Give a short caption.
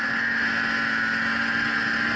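Snowmobile engine running at a steady pace.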